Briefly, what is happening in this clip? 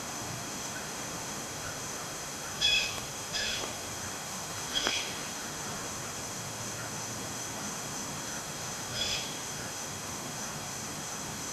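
Cricket chirping: a high, steady, evenly pulsed trill.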